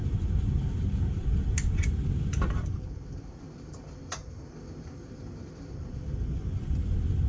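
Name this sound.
compression tester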